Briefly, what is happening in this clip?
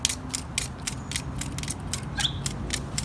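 Light, quick strokes of a stainless pocket-knife blade against a handheld knife sharpener.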